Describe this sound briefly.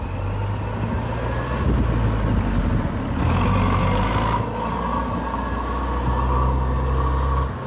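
SKOT OT-64 eight-wheeled armoured personnel carrier's diesel engine running as it drives, picked up on a mobile phone, with a steady high whine over the engine note.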